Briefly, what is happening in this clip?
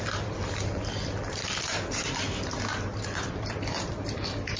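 A monkey chewing and biting dried banana: scattered small crunches and crackling clicks over a steady low hum.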